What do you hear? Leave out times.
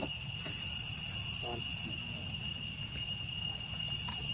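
A steady, high-pitched insect chorus droning without a break.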